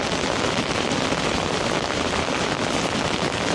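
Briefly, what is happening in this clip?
Heavy rain falling steadily: a continuous hiss dense with the patter of individual drops.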